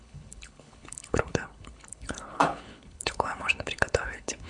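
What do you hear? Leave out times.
Close-miked chewing of Thai shrimp fried rice, with wet mouth sounds and many small clicks. Now and then a metal fork scoops rice from the pineapple shell.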